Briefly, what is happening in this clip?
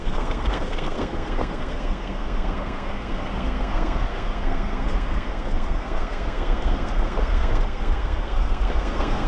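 Lifted Nissan R50 Pathfinder's engine running as it drives a rough, rocky trail, with scattered knocks and crunches from the tyres and running gear.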